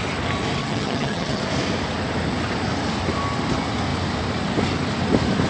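Freight train of covered hopper cars rolling past on a bridge: a steady rumble and rattle of steel wheels on rail, with a few sharp clicks near the end.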